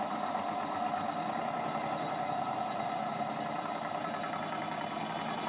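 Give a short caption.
Electric drill driving a hole saw through a metal tube in a homemade tube notcher.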